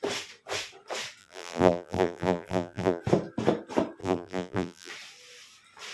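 A man panting rapidly through his mouth, about four to five short breaths a second and speeding up, from the burn of a Carolina Reaper chilli, then easing off to softer breathing near the end.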